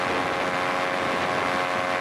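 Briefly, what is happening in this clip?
Paramotor engine and propeller running steadily at high power.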